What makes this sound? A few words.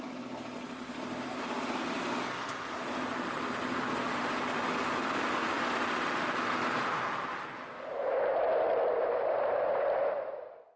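car engine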